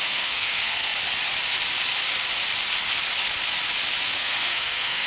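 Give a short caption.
Brass hose spray nozzle with a pressure gauge hissing steadily as it sprays a jet of water at about 30 PSI.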